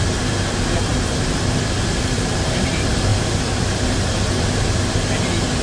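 Steady in-flight cockpit drone of an Airbus A400M, whose four turboprop engines make a low rumble with faint steady whines above it.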